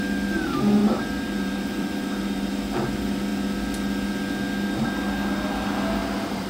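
3D printer running, its stepper motors whining as the print head traces an outline, the pitch holding, stepping and gliding with each move over a steady low hum.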